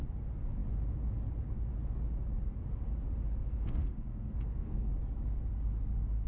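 Car road and engine noise heard from inside the cabin while driving: a steady low rumble, with a couple of short clicks about three and a half seconds in.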